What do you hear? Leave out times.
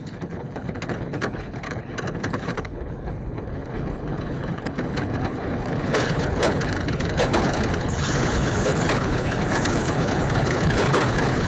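Monobob bobsleigh running down an ice track, its steel runners grinding and rumbling on the ice with a rush of air.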